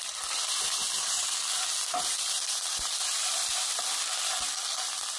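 Ginger paste, dry red chillies, cumin and mustard seeds sizzling in hot ghee in a nonstick kadai while being stirred with a wooden spatula. This is a tadka (tempering) frying. The sizzle grows louder about half a second in and stays steady, with a few soft knocks through it.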